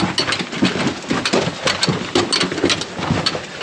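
Footsteps crunching on loose rock and gravel on a mine tunnel floor: a string of short, irregular steps and scuffs.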